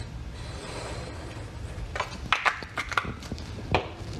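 Grey cardstock being handled and set down on a work surface: a few soft rustles and light taps, bunched around the middle and again near the end, over a faint steady low hum.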